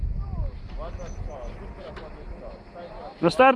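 Mostly voices: people talking and calling out, with a loud shout near the end, over a low rumble that fades away after the first second or so.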